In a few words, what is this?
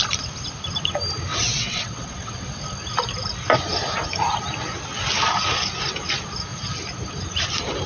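water splashing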